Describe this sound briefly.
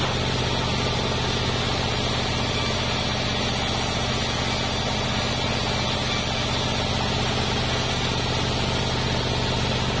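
Taiwanese band sawmill running steadily, its drive and blade giving a constant machine hum while it rips durian wood into beams.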